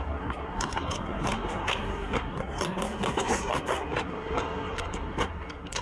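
Close-miked chewing and mouth smacking while eating boiled pork bone meat: a steady run of short clicks and smacks, several a second, over a low steady hum.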